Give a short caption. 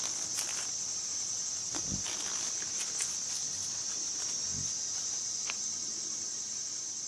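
Steady, unbroken high-pitched trilling of crickets on a warm night. A few sharp clicks stand out over it.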